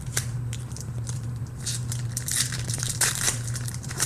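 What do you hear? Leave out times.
Trading-card pack wrappers crinkling and tearing open and cards being handled, in three bouts of crackling with quieter stretches between. A steady low hum runs underneath.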